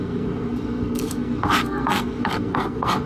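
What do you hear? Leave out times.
A kitchen knife chopping through a white onion onto a plastic cutting board.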